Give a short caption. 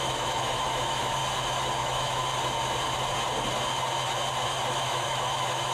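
Wall-mounted window air conditioner running, a steady rush of blown air over a low motor hum.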